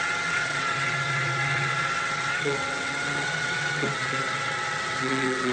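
Orbital sander with a red sanding disc running steadily as it sands body filler on a car's wheel-arch panel. It gives a steady high whine that dips slightly in pitch about three and a half seconds in.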